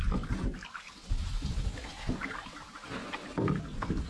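Canoe being paddled: low rumbling noise from paddle and hull with a few knocks, the loudest about three and a half seconds in, cutting off abruptly near the end.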